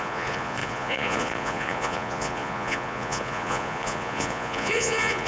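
Footsteps of sneakers running on pavement, heard as scattered light taps over steady background hiss, with a short vocal call just after four and a half seconds in.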